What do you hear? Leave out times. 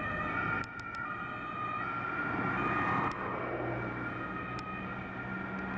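German emergency vehicles' two-tone sirens (Martinshorn) sounding on call, the tones alternating in steps.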